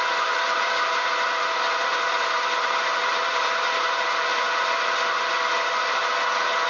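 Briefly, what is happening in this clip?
American Pacemaker engine lathe rough-turning a steel disc: a steady noise of the tool cutting, with a whine of several steady tones from the running machine.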